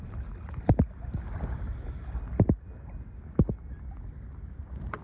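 Water and wind rumbling low around a small fishing kayak, broken by five sharp, irregularly spaced knocks, a couple of them doubled, from something striking the kayak or gear.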